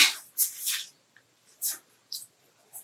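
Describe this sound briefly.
Fine paintbrush strokes on watercolour sketchbook paper: a series of short, soft, scratchy strokes.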